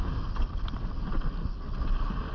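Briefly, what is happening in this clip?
Riding noise of a Canyon Strive enduro mountain bike on a downhill trail: wind buffeting the chest-mounted camera's microphone and tyres rolling over dirt, with scattered clicks and knocks as the bike goes over bumps.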